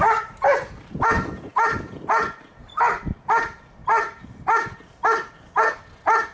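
A dog barking over and over in an even rhythm, about two barks a second.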